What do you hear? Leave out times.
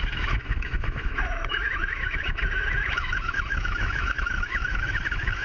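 Traxxas Rustler RC car's electric motor and drivetrain whining.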